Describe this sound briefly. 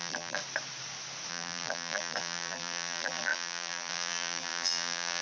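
Plastic mallet tapping the aluminium alternator end cover of a Honda EP1000 generator to loosen it off the housing: about a dozen sharp, slightly ringing knocks in quick groups of two to five.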